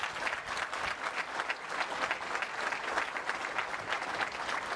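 A large crowd applauding, a dense and even clapping.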